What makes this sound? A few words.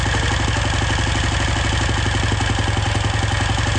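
motorcycle engine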